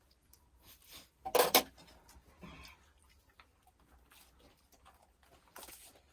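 Light clinks and rustles of dishes and food being handled in a small room, with one louder rustling clatter just under one and a half seconds in and a couple of sharp ticks near the end.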